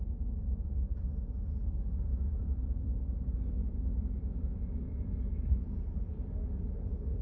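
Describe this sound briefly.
Steady low rumble of an idling vehicle engine, heard from inside the cab.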